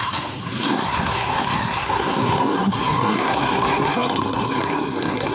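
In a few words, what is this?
backhoe loader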